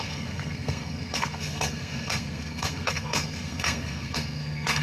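A series of sharp knocks or taps, roughly two a second, starting about a second in and stopping near the end, over a steady low hum.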